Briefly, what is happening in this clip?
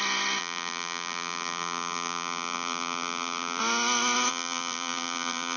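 Align T-REX 700N RC helicopter's YS 120SR glow-fuel engine with tuned pipe running steadily.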